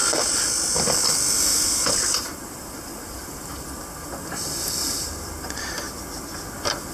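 Light clicks and taps of small hand tools being handled at a workbench over a steady low hum; a high hiss stops sharply with a click a little over one and a half seconds in.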